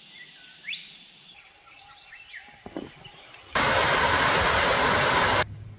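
Birds calling and chirping. About three and a half seconds in, the loud, even rush of water pouring over a weir cuts in for about two seconds and stops suddenly.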